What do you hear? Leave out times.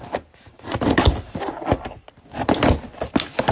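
A cardboard trading-card box being handled and opened by hand.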